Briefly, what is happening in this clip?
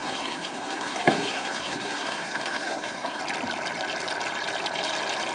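Steady rush of running water.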